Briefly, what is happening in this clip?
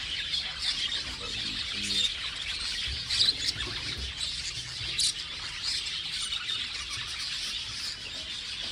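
A roomful of caged budgerigars chattering continuously: many high chirps and squawks overlapping without a break.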